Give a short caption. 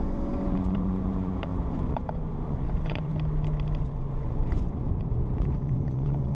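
Renault Sport Clio 182's 2.0-litre four-cylinder engine heard from inside the cabin while being driven hard on track.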